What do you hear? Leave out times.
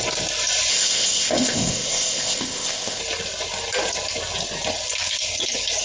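Bread chops deep-frying in hot oil in a kadai: a steady sizzle dotted with crackling pops.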